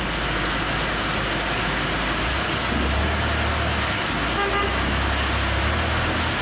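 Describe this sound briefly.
Diesel engine of a Manitou telescopic handler running under load, its low hum stepping up and down a few times as it handles a log. Over it is a steady wide hiss of machinery noise.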